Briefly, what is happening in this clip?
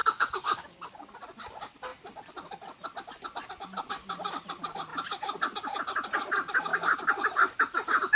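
Several caged chukar partridges calling against each other in fast chattering runs (the hıngırma call), swelling and fading in three long waves with short lulls between: the rival calling of a partridge calling contest.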